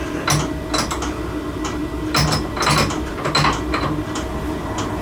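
Irregular metallic clicks, clinks and light knocks as steel hand tools and workpiece parts are handled at a milling machine, over a faint steady machine hum.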